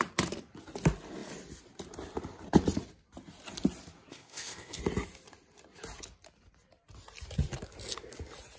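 Cardboard shipping box being pulled open and handled: flaps and cardboard scraping, irregular knocks, and rustling and tearing of the packaging.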